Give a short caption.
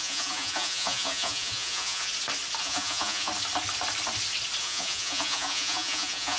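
Wire whisk beating eggs and heavy cream in a stainless steel bowl, with many quick light clicks of the whisk against the metal, over a steady sizzle of bacon frying in a hot pan.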